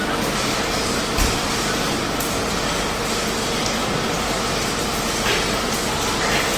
berlin, hermannplatz: warenhaus, imbiss - the city, the country & me: snack bar at karstadt department store
the city, the country & me: june 3, 2008
Berlin, Germany, 15 June 2008